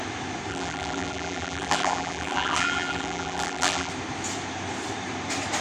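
A steady mechanical rumble of running machinery, with a few sharp knocks of objects being handled about one and a half, three and a half and five and a half seconds in.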